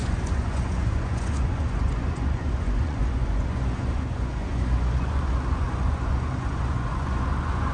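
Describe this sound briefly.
Road traffic.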